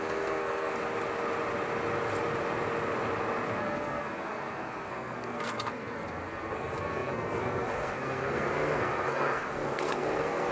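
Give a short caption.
Mitsubishi Lancer Evolution VIII's turbocharged four-cylinder engine pulling hard around a circuit.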